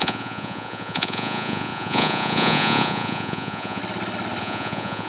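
Kawasaki Bayou ATV's single-cylinder four-stroke engine idling, with a sharp knock about once a second and a brief blip of the throttle about two seconds in. The owner suspects an engine knock that comes at low idle and more with a little gas, though the timing chain is snug and the timing is set, and he doesn't know whether it is a fault or just how the engine sounds.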